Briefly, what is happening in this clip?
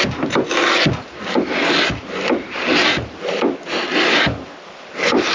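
Chef's knife cutting a potato on a bamboo cutting board.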